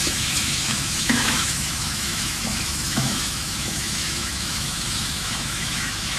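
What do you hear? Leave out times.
Minced chicken sizzling as it fries with onions and spices in a non-stick pan, stirred and broken up with a wooden spatula, with a few short scrapes of the spatula against the pan.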